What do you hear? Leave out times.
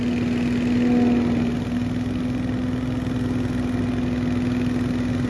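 Billy Goat Hurricane Z3000 ride-on leaf blower, driven by a 35 hp Briggs & Stratton engine, running steadily under a constant hum.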